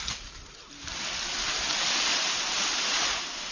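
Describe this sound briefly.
Dry leaves rustling and crackling as they are pushed and packed into a woven bamboo basket, in two long stretches.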